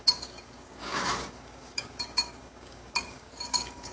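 Cutlery clinking against dishes, about five sharp clinks with a short metallic ring, and a brief scrape about a second in.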